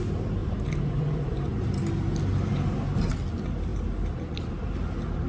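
A spoon clinking lightly against a bowl a few times while eating, over a steady low room hum.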